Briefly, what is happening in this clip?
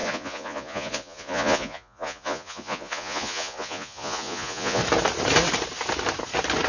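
Heavy paper sugar sack rustling and crinkling as it is lifted and opened.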